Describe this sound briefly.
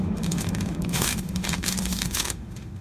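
Plastic trading-card booster pack wrappers crinkling and crumpling in the hands.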